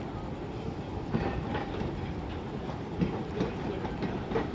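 Narrow-gauge steam locomotive and its coaches running slowly, a steady rumble with irregular sharp clicks and knocks.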